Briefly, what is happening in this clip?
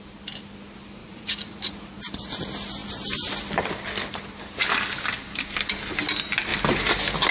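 Steel sheet, toggle clamp and loose steel swarf being handled on a drill-press vise.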